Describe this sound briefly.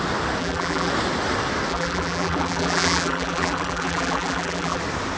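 Wind rushing over the microphone above a steady wash of waves and open water, with a couple of brief louder gusts.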